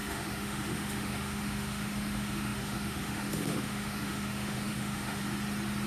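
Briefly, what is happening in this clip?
Steady low mechanical hum of a running motor or appliance, holding one pitch throughout.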